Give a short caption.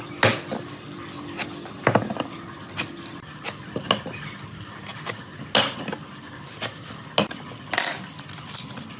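Irregular sharp clinks and knocks of hard objects, tools or workpieces, being picked up and set down, about a dozen spread out with quiet between them.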